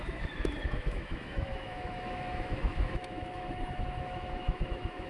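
Vehicle engine running while driving, with an uneven low rumble and bumps from rough going; a steady whine comes in about one and a half seconds in.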